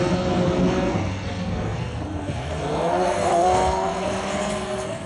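Sportbike engine revving during wheelies, its pitch rising and falling with the throttle, loudest early on and again around three and a half seconds in, then dropping away near the end.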